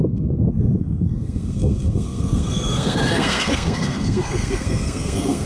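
Electric Traxxas E-Revo RC truck driving fast across grass, its motor whining and climbing in pitch as it speeds past close by, loudest about two and a half to three and a half seconds in. A second rising whine follows as it accelerates away again, over a steady low rumble.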